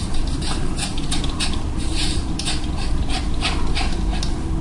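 Razor scraping through beard stubble under shaving foam on the cheek and neck in short repeated strokes, about three a second, over a steady low hum.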